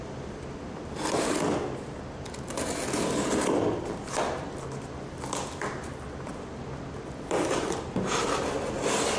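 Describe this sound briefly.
A cardboard shipping box being handled on a glass tabletop: a utility knife slits the packing tape, and the box is slid and turned over. There are repeated knocks and scrapes throughout.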